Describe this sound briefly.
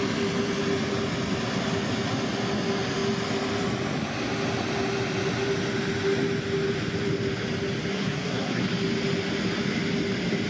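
Airbus A380-800's four jet engines running steadily as it taxis.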